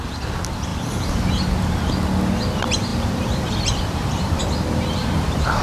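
Small birds chirping in short high notes over a steady low rumble, with a single sharp click about two and a half seconds in: the putter striking the golf ball.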